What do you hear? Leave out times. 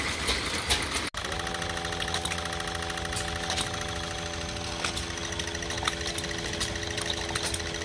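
Antique hit-and-miss gas engines running.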